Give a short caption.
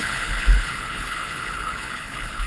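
Yamaha dirt bike engine revving up and dropping back again and again as the rider works the throttle through the gears.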